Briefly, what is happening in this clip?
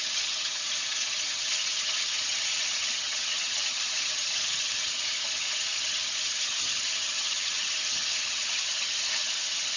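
Pork-wrapped potato sticks sizzling steadily in hot oil in a nonstick frying pan, with a few light taps as wooden chopsticks turn the rolls.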